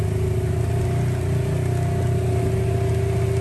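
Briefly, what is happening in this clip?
Off-road buggy engine running steadily under way, heard from the open cab.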